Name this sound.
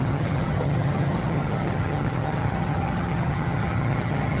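diesel train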